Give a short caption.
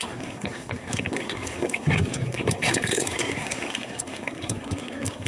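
Carrera Hellcat hardtail mountain bike rattling over a rough trail.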